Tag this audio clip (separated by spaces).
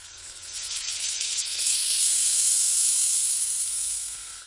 hose nozzle sea-spray ship spray water